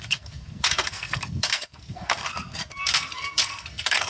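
Curved terracotta roof tiles clinking and clattering against each other as they are lifted and moved by hand on a tiled roof, an irregular run of sharp knocks.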